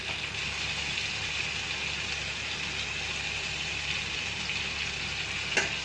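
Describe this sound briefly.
Masala gravy sizzling steadily in an iron kadhai, an even hiss.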